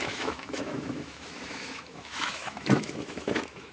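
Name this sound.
person breathing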